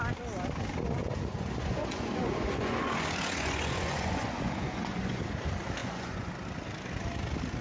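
Go-kart engines running as karts lap the track, with a louder burst of rushing noise about three seconds in.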